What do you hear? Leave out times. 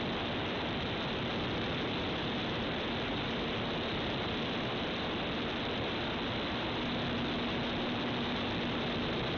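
Parkzone Radian motor glider's electric motor and propeller running under power, picked up by the onboard camera: a loud steady rush with a steady hum, as the plane climbs.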